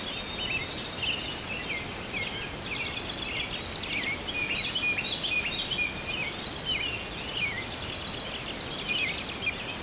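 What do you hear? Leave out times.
Many small birds chirping and trilling in quick, overlapping short calls, over a steady high-pitched tone and faint outdoor background noise.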